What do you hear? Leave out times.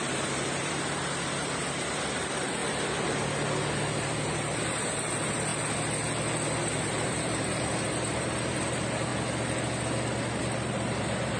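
Tractor-driven Harnaam multi-crop thresher (four-fan model) threshing paddy: a loud, steady mechanical din from the John Deere tractor's engine and the thresher's spinning drum and fans. The engine's low note shifts a little a few times.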